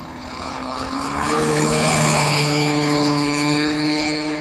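Moki 30cc engine of a 2-metre RC Chipmunk model plane running in flight. Its note rises in pitch and grows louder about a second in, is loudest through the middle, then eases slightly near the end.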